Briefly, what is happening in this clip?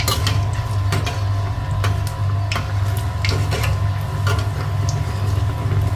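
Semolina malpua batter deep-frying in hot oil in a brass kadhai: an irregular crackling and popping sizzle, with sharp taps of a metal utensil against the pan.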